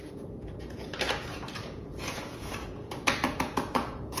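A packet of powdered biscuit mix rustling as the powder is shaken out into a bowl, with a quick run of light taps about three seconds in.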